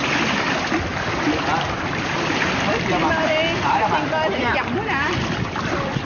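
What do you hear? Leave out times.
Pool water sloshing and splashing continuously as children kick mermaid tails in the shallows at the pool's edge.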